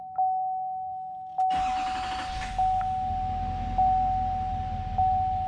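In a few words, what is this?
diesel truck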